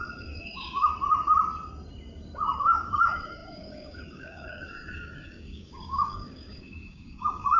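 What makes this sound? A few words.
bird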